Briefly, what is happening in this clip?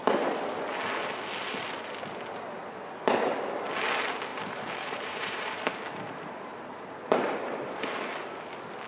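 Aerial fireworks bursting.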